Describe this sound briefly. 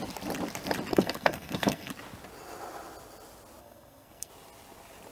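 Raw stingray pieces handled in a steel bowl.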